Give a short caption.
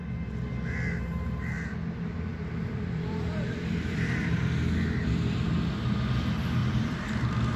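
A steady low engine drone runs throughout.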